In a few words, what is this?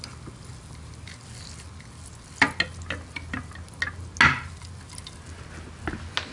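plating jar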